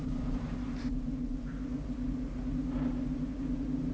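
A steady low droning hum with a rumble beneath it, the background tone of the film soundtrack during a pause in the dialogue.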